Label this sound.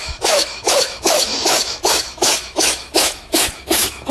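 breathing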